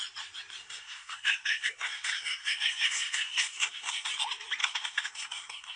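A person laughing in quick, breathy snickers, with a brief break near the end.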